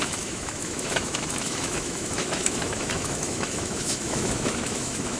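Strong wind buffeting the fabric of an ice-fishing tent: a steady rush with scattered light crackles and taps.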